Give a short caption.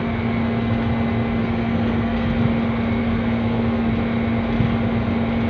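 GEU-40 diesel-electric locomotive running steadily, heard from inside its cab: an even mechanical drone with a constant low hum.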